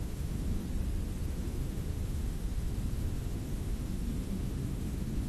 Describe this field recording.
More sounds of birds, insects and cars, heard at the entrance to Grass Lake Sanctuary. The mixture here of natural and human-made vehicle sounds became a theme on this visit to GLS. The closeness of the everyday mechanical world highlights the need to preserve nature sanctuaries like GLS. WLD, phonography, Grass Lake Sanctuary